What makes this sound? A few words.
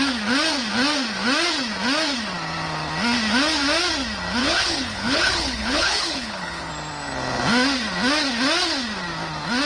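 nitro engine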